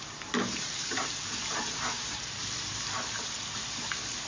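Chopped garlic sizzling steadily in hot oil in a wok, with a wooden spatula scraping and knocking it around now and then; the sharpest stroke comes about half a second in.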